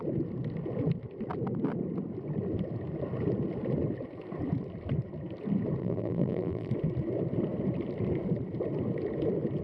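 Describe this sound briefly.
Muffled, continuous gurgling of water rushing around an underwater camera as it moves through the sea, with a few scattered sharp clicks.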